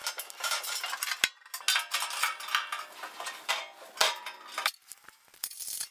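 Metal storage box for a wood chipper being handled: its sheet-metal panels and hinged lids clank and rattle, with some ringing. Near the end the clatter gives way to a few small, separate clicks of bolts and hardware being handled.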